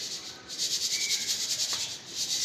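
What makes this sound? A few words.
grain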